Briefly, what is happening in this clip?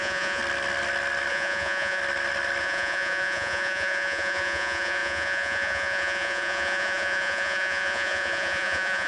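Paramotor engine and propeller running steadily in flight, a constant drone.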